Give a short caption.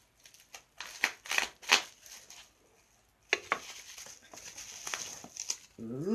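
Bubble wrap crinkling and tearing as it is pulled off a small item by hand, in scattered crackles.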